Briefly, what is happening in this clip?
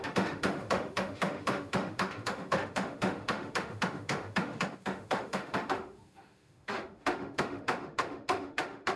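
A hand hammer beats the bent steel roof frame of an excavator cab to straighten it. Scattered, softer knocks come first.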